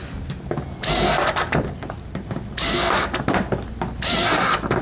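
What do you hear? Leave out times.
Cordless drill driving hex-head roofing screws through corrugated steel roof sheeting into the battens, one screw after another.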